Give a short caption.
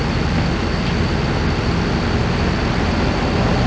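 Vehicle engine running steadily with no revving, along with a constant thin high-pitched whine.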